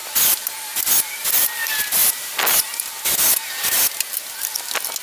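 Irregular scraping, rubbing and clicking of tools and lumber being handled on a wooden 2x4 frame: short scrapes several a second, one longer scrape about two and a half seconds in.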